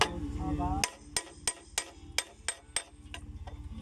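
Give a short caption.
Hammer blows on steel.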